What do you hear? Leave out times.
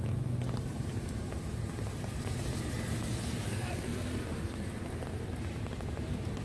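Heavy rain falling on a wet street.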